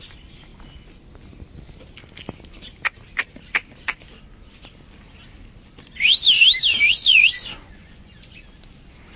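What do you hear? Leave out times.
Indian ringneck parakeet giving three short bouts of loud, high, looping whistled calls, each a quick run of rising-and-falling notes.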